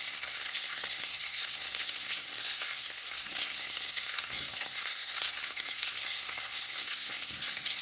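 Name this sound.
frying food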